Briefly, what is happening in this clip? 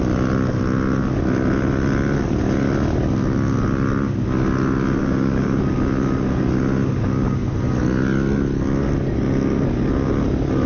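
Small single-cylinder mini bike engine running hard at high revs under way, with wind noise on the microphone.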